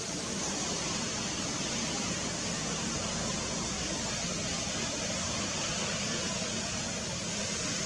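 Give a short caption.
A motor vehicle's engine hum over a steady rushing noise.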